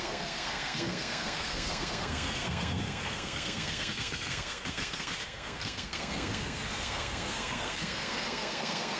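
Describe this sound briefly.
Fire hose water stream being played onto burning material: a loud, steady hiss and splatter of water and steam, with bouts of low rumble.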